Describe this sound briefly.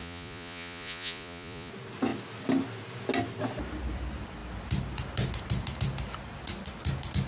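Light clicks and taps of tweezers and small plastic parts being handled: a few scattered ones.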